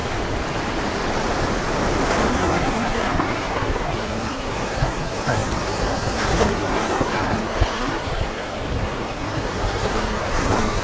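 Rough surf breaking and washing over the boulders of a rock jetty, swelling every few seconds as waves hit, with wind rumbling on the microphone.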